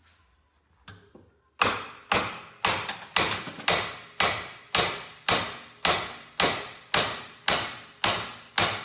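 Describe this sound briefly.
Repeated hammer blows on the cases of a 1975 Kawasaki KE100 engine, to drive apart case halves held by rust-seized dowel pins.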